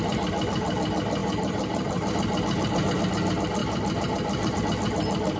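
Nearly 100-year-old Gritzner treadle sewing machine stitching steadily through fabric: a rapid, even clatter of the needle and mechanism running without pause.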